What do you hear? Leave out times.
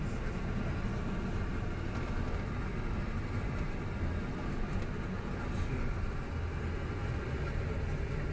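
Tour bus engine and road noise heard from inside the cabin, a steady low rumble as the bus drives.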